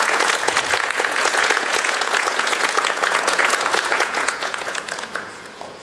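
Audience applauding, a dense patter of many hands clapping that thins out and stops about four and a half seconds in.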